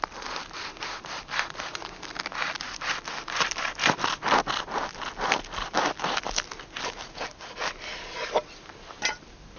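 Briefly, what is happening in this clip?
A knife sawing back and forth through a crusty baguette sandwich on a wooden cutting board, the crust crackling in a quick run of short strokes.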